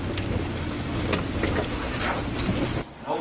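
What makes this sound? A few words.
rumble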